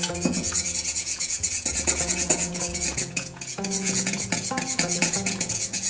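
A Toki-cocochi metal egg-beating utensil whisking beaten eggs in a stainless steel bowl: rapid, even strokes of metal scraping and clinking against the bowl, several a second, with a brief pause about three and a half seconds in.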